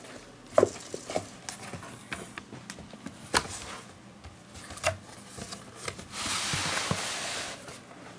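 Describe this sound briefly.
Cat moving around inside a cardboard box: irregular knocks, taps and scratches against the cardboard.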